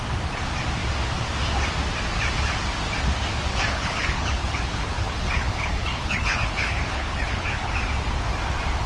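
Birds in the trees giving many short, quick calls, bunched mostly in the middle stretch, over a steady low rumble.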